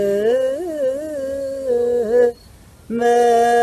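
A man chanting Ethiopian Orthodox liturgical chant in Ge'ez, solo and unaccompanied, in long melismatic notes that waver in pitch. He breaks off for a breath about two and a half seconds in, then comes back in on a louder held note.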